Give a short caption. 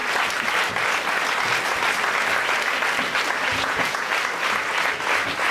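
Concert audience applauding steadily: many hands clapping at once.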